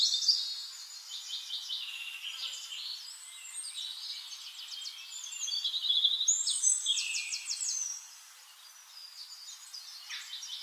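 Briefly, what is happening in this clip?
Songbirds singing in bouts of rapid trills and chirps, with quieter gaps between the bouts; the sound is thin, with no low end.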